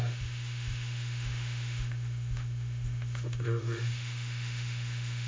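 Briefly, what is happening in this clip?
Hot-air heat gun running steadily, a constant low hum with a rush of blown air, as it shrinks heat-shrink tubing over a capacitor's soldered wire joints.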